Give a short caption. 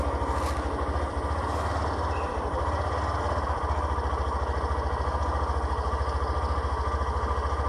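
Motorcycle engine running steadily as the bike rides along.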